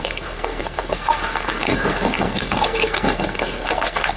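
Close-up eating sounds of a mouth working a long, thick, chewy strip coated in chili oil: wet chewing and sucking with many small smacks and clicks.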